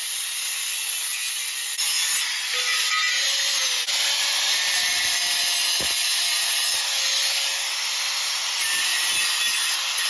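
Handheld angle grinder working steel angle iron: a steady high hiss over the motor's faint whine, with a few brief louder flares. First it shortens a steel handle, then, after an abrupt change about three and a half seconds in, it grinds the steel frame clean for welding.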